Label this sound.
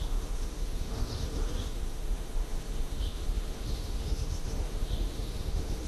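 insect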